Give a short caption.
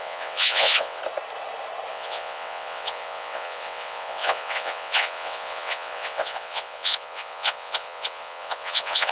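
Adjustable wrench clicking and clinking on the steel plate and 3/8 all-thread bolts of a homemade gearshift knob puller as the bolts are tightened in turn, jacking a pressed-on shift knob up its shaft.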